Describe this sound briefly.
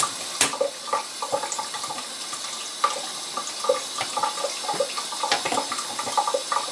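Tap water running into a stainless steel sink as a refillable filter cartridge of granular media is rinsed and shaken under it, with scattered clicks and rattles.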